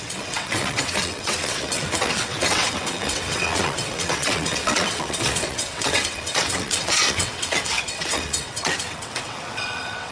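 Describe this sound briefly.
Steam whistle of McCloud River Railroad No. 25, a 1925 Baldwin 2-6-2 steam locomotive, sounding a chord.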